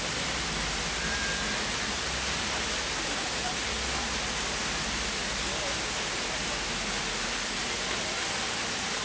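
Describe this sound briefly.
Waterfall pouring into a rock pool: a steady, even rush of falling water with a hiss that holds at one level throughout.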